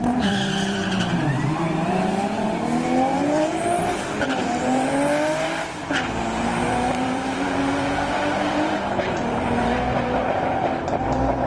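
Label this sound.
race car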